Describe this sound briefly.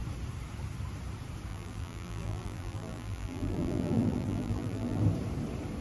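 Steady rain falling.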